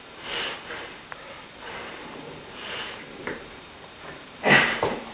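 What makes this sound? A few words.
breathing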